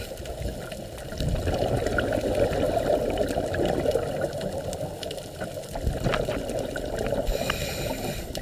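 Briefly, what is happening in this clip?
Muffled underwater noise heard through a GoPro's waterproof housing.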